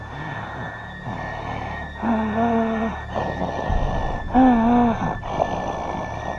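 Two short wordless vocal sounds from a person, each under a second and about two seconds apart, over a steady static hiss with a faint high whine.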